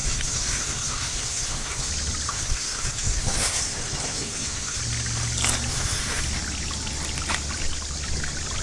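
Shallow creek water trickling and burbling over a flat rock streambed, a steady babbling with a few sharper ticks along the way.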